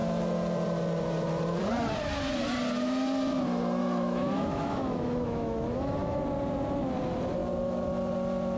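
GEPRC Mark 5 FPV quadcopter's brushless motors whining, the pitch following the throttle. It jumps up sharply about one and a half seconds in, then dips and rises a few times before settling to a steadier whine.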